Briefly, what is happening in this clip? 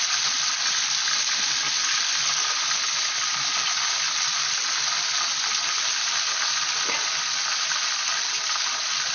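Pork pieces deep-frying in a wok of hot oil: a steady sizzle.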